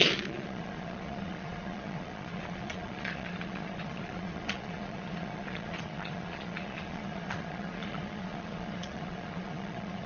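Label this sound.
dishes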